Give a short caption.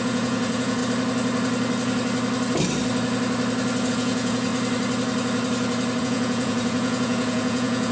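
Air compressor motor running with a steady hum.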